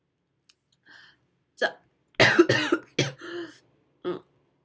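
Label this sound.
cough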